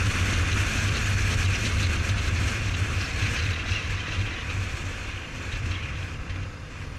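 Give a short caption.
Motorcycle riding on a gravel road.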